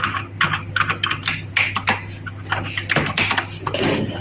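Typing on a computer keyboard: irregular runs of quick key clicks, over a steady low hum.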